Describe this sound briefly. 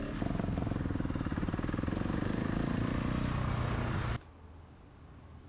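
KTM 690 SMC R's single-cylinder engine through a full LeoVince exhaust, under way on the road.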